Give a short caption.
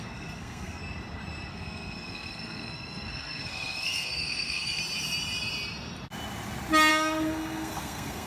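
Ex-JR 205 series electric commuter train moving off, its motors giving a steady whine that rises in pitch before cutting off suddenly.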